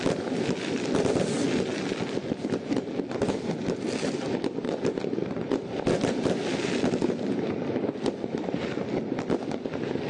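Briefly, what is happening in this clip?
New Year's Eve consumer fireworks and firecrackers going off at many places across a town at once: a dense, unbroken stream of crackling and bangs that never pauses.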